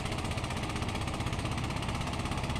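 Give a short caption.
Engine-driven rice thresher running steadily while bundles of rice stalks are fed into its drum; a loud, continuous machine noise that stays even throughout.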